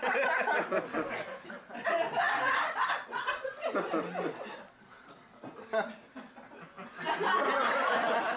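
Live audience laughing in three waves, the loudest near the end.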